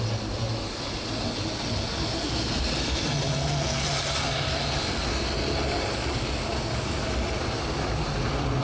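Analogue model train running on its track, its electric motor humming and wheels rattling along the rails, getting louder as it comes close and passes, loudest about three and a half seconds in.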